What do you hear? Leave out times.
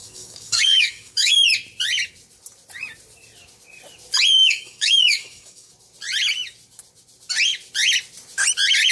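Young cockatiels calling.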